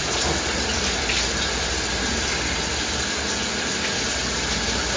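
Shower running, a steady hiss of spray falling close by onto a tiled wall.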